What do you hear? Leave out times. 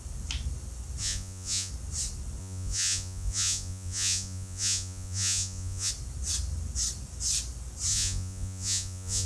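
A piece of foam sponge loaded with pink paint being stroked over a sheet of EVA foam.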